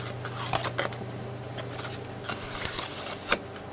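Paper tags and pages of a handmade journal being handled and turned by hand: light rustles and soft clicks scattered through, with one sharper click about three and a half seconds in, over a steady low hum.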